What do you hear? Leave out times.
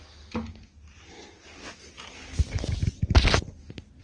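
Handling noise from a phone being moved about, with rubbing and rustling against fabric and scattered knocks.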